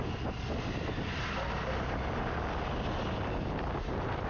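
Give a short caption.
Steady vehicle running noise, with wind buffeting the microphone.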